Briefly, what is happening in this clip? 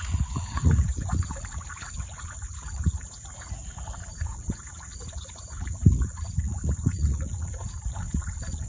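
Two common snapping turtles fighting in shallow muddy water.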